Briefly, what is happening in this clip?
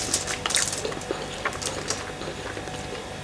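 A man chewing mouthfuls of jollof rice eaten by hand, close to the microphone: wet mouth clicks, smacks and bites scattered irregularly.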